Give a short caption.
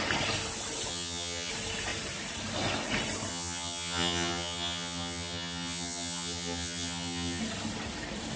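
Cooling water spraying and splashing onto freshly cast aluminium rods as they come off a horizontal continuous casting line.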